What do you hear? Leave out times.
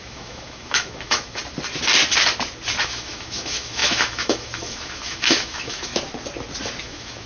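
Puppies moving about on bedding and newspaper in a wire pen: scattered small scratches, scrabbles and rustles.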